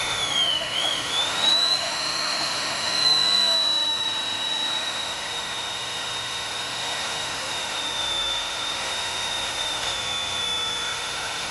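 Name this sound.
chainsaw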